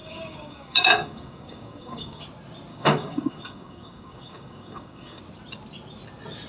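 Fruit being peeled with a knife and eaten, in a mostly quiet stretch. There is a short, sharp pitched click about a second in, the loudest sound, and a knock about three seconds in, with a few faint ticks between.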